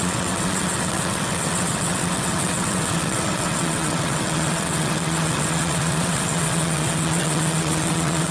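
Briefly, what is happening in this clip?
Crane engine running steadily while hoisting a chiller.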